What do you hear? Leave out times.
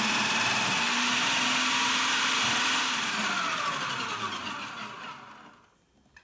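Idealife IL-222 800 W electric food processor's motor running at speed with a steady whine as its fine grater disc shreds carrots; it starts abruptly.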